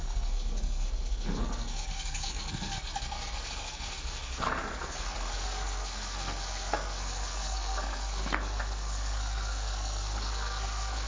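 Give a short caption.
The 1984 GMC Sierra 7000 dump truck's 366 gas V8 running steadily.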